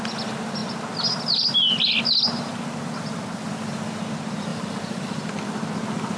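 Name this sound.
songbird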